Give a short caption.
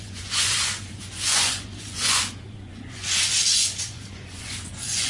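Dome shelter tent fabric rustling and swishing again and again as it is pulled and dragged across a tiled floor, over a steady low hum.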